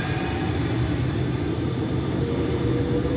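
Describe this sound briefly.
Metro do Porto CRRC low-floor tram running on its rails: a steady rumble overlaid with thin whining tones that slide up and down in pitch.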